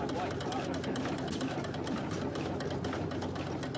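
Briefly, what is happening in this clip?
1918 Domestic antique stationary gas engine running, with a fast, even mechanical clatter from its valve gear and moving parts.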